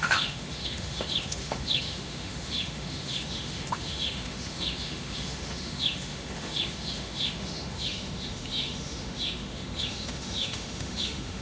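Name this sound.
bird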